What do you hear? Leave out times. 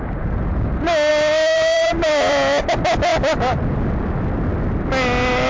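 Wind rushing over the helmet camera of a moving motorcycle, with no clear engine note. Over it come long pitched calls.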